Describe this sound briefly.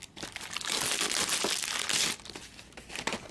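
Plastic wrapping on a sealed box of baseball cards being torn and crinkled, and foil-wrapped card packs rustling as they are handled.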